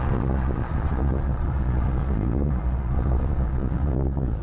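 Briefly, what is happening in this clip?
Steady wind rush on a bicycle-mounted camera's microphone while riding along a road, with motor cars passing a few times.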